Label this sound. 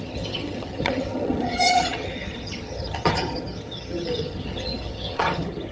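metal gate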